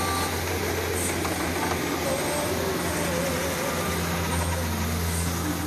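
Rice combine harvester running steadily at work, its engine a loud, even, deep drone.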